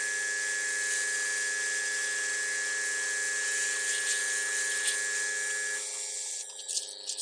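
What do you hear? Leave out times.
Airbrush and its compressor running: a steady electric hum with a high hiss of air and paint spraying from the airbrush.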